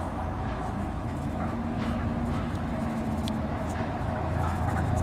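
Steady low background hum, with a few faint light clicks and rustles from a thin plastic cup being handled.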